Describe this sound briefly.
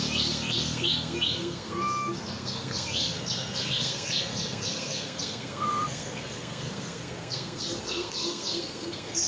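Wild birds calling.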